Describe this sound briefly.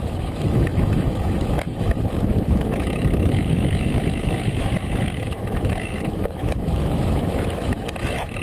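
Mountain bike riding over a dry dirt track: wind rumbling on the bike-mounted camera's microphone, knobby tyres rolling on gravel and the bike rattling over bumps.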